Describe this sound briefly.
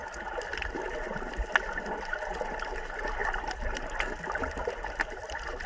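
Water gurgling and sloshing close to the microphone, with many small scattered clicks.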